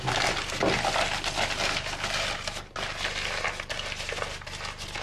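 Newspaper being crumpled and rustled by hand, a dense crackling that is loudest for the first three seconds and then goes on more softly.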